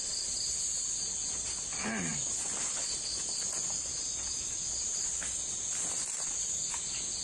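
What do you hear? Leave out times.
Night insects: crickets chirping in a fast, even pulse over a steady high-pitched insect drone.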